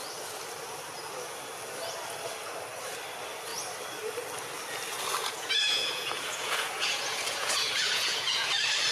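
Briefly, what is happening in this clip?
Long-tailed macaques squealing and screeching in high-pitched calls.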